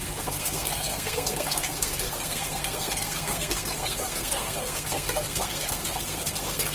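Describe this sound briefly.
Aquarium airstone bubbling steadily, with water trickling and splashing at the surface, over a steady low hum.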